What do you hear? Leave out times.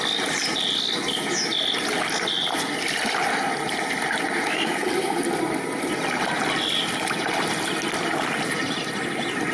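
Shallow paddy water sloshing and trickling as a person wades through it barefoot and feels through the water with his hands.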